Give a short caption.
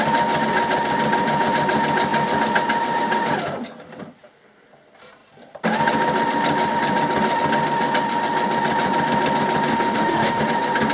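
Brother computerised sewing machine stitching a decorative pattern through calico: a steady motor whine with rapid needle ticking.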